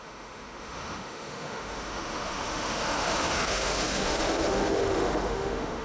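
A road vehicle driving past close by: tyre and engine noise swells to its loudest about halfway through, then fades away.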